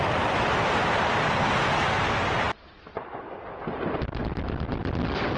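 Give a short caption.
Explosive demolition of a power station building: blasting charges cracking.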